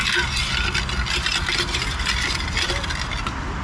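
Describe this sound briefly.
Wooden spoon stirring in a small stainless steel bowl of marinade, a steady run of light clicks and scrapes of wood on metal.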